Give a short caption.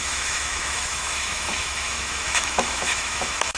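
Spice-coated diced chicken sizzling gently in oil in a wok: a steady, quiet hiss.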